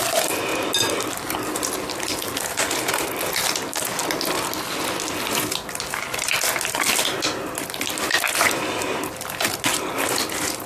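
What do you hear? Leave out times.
Hands squeezing and kneading a big batch of Elmer's school glue slime in a glass bowl while it is still being activated: irregular wet squishing and crackling.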